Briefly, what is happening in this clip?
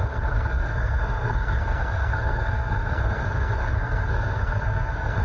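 Motorcycle cruising at a steady speed, heard from a camera on the bike: heavy wind rumble on the microphone over a steady engine drone.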